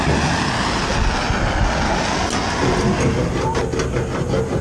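Propane hand torch hissing steadily, then from about three and a half seconds in a hand scraper rasping in quick, even strokes, about six a second, over heat-softened paint on a steel tool box lid.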